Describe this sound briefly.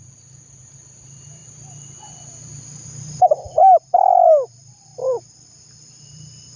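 Spotted dove cooing.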